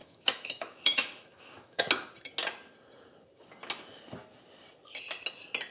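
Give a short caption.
Hand ratchet clicking and metal tools clinking on the cylinder head nuts of a Kawasaki KD175 two-stroke engine.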